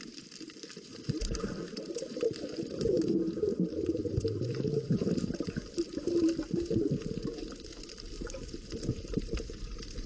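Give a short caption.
Underwater sound picked up by a submerged camera over a coral reef: muffled water movement against the camera with a steady crackle of small clicks.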